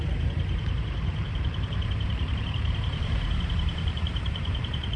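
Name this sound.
truck engine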